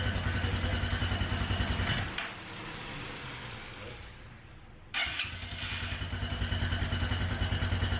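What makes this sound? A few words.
motorcycle engine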